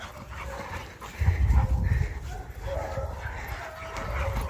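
Several dogs playing rough while chasing a dog that carries a ball, with drawn-out whines and barks in the second half. A loud low rumble about one and a half seconds in.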